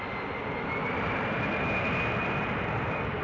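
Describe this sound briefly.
Airbus A320 jet engines spooling up to takeoff power.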